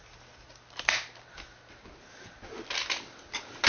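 Plastic clicking and rattling of the stock high-capacity magazine being worked back and forth in the magazine well of a plastic Remington TAC-1 airsoft shotgun, the magazine wobbling loose in its well. A handful of sharp clicks, several close together about three seconds in and the loudest just before the end.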